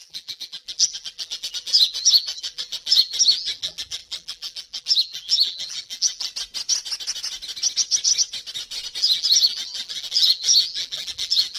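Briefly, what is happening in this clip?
Sunbird lure call (suara pikat): a fast, near-continuous stream of thin, high-pitched chirps and trills.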